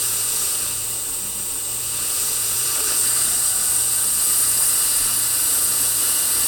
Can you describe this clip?
Sound effects > Human sounds and actions
Air, steady aerosol hiss. Human imitation. Looped. Comical.